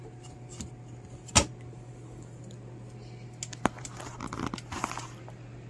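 Handling noises as a pet hamster is set back into her cage: a sharp knock about a second in, another about three and a half seconds in, then brief rustling, over a steady low hum.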